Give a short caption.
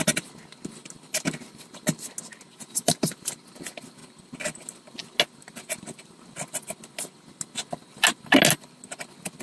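Sparse small clicks and light scrapes of a hand knife cutting openings out of leather on a stone countertop.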